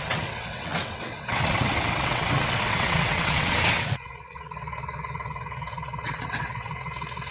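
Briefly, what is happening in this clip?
Eicher 548 tractor's three-cylinder diesel engine running under load as it pulls forward with the tipper trailer raised, unloading soil. The engine note rises and falls several times.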